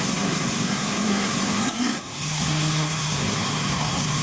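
Cordless drill boring holes through an aluminum angle bracket, the motor running steadily under load. It stops briefly about two seconds in, then runs again for the next hole.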